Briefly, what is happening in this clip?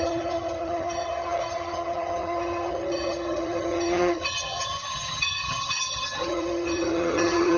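Steam whistle of Everett Railroad steam locomotive No. 11 blowing two long blasts, a short one.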